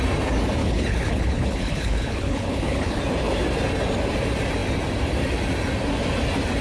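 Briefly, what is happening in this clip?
Freight cars (tank cars and hoppers) of a long train rolling past close by, their steel wheels running on the rails in a steady, loud low rumble that does not let up.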